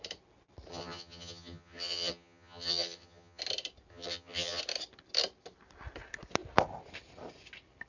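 Plastic grind-setting collar and hopper of a Solis Scala Plus burr grinder being turned by hand, ratcheting and clicking through its step detents in a series of uneven scraping bursts, with one sharper click near the end.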